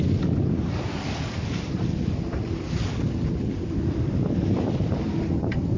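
Wind buffeting the microphone over water rushing and splashing along the hull of a small sailboat under way, with two swells of spray hiss, about one and two and a half seconds in.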